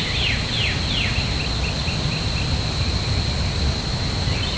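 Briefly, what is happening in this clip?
Birds singing.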